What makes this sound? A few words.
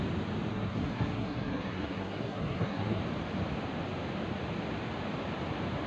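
ocean waves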